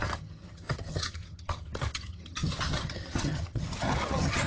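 Aluminium drink cans being handled and lifted out of a cardboard box: a string of short knocks and clinks with cardboard and plastic wrap rustling. It is busiest and loudest in the second half.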